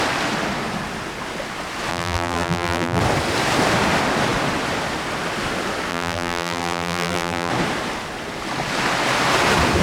Sound effects > Natural elements and explosions
250816 034008 PH Sea waves VS concrete terrace
Sea waves versus concrete terrace. I made this recording early in the morning, from the window of a transient house located in Wawa, on Tingloy island, in Batangas province, Philippines. One can hear the sea waves lapping, hitting and splashing on the concrete terrace of the house in the night. Recorded in August 2025 with a Zoom H5studio (built-in XY microphones). Fade in/out applied in Audacity.